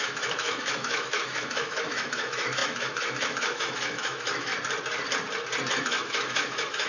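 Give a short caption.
1926 Singer 99 hand-crank sewing machine stitching through two layers of heavy denim, its mechanism clicking in a rapid, even rhythm as the crank is turned steadily.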